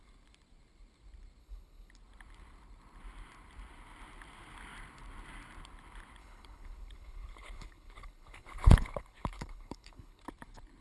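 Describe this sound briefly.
Skis sliding over snow, picked up by a helmet-mounted camera.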